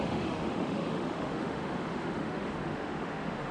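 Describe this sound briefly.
Ocean surf breaking and washing up a sandy beach: a steady rushing noise that slowly swells and eases, with wind buffeting the microphone.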